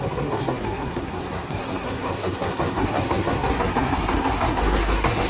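Engine of a loaded sand-delivery vehicle running as it is driven slowly forward into place. It gets louder and deeper from about four seconds in.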